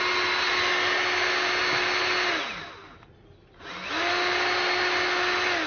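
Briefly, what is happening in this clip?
Bosch 18V cordless drill's motor run with no load in about seven short trigger pulls, each winding up to a steady whine and winding down again when the trigger is released: a test run after the repair for motor sparking. A few clicks from handling the drill come before the first run.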